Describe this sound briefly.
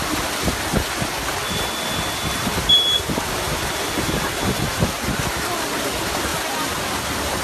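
Water gushing steadily through the mouth of an enclosed water-slide tube, a constant rushing hiss.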